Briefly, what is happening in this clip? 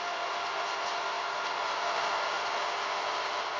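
Sliced onions and green chillies sizzling steadily in hot oil in an aluminium pressure-cooker pot.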